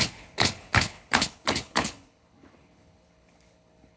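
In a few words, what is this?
nail gun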